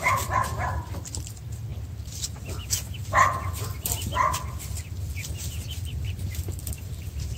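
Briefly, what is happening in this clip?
A small dog barking.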